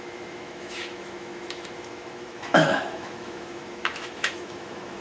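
A short cough a little past halfway, then two light clicks as a thin Kapton solder-paste stencil and small circuit boards are set down on the workbench, over a steady faint hum.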